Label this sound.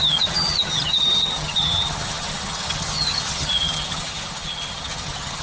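bird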